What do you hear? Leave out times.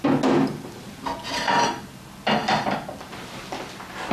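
Pans and cooking utensils clattering.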